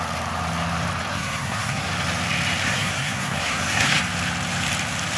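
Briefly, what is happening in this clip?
Rayco tracked forestry mulcher's diesel engine running steadily under load while its front mulching head grinds through brush and leaf litter.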